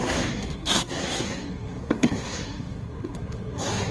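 Scraping and a few sharp clicks as the disconnected negative battery cable and its terminal clamp are handled and pulled away from the battery post.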